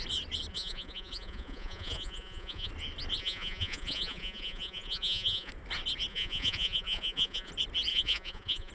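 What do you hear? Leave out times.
A flock of small songbirds at a feeder chirping and twittering constantly, many short high calls overlapping.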